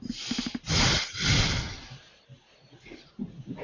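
A person breathing out loudly close to a microphone: a short breathy voiced sound, then an airy exhale lasting about a second, followed by softer breath noises.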